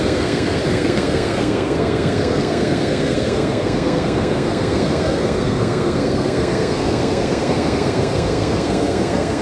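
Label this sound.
creek water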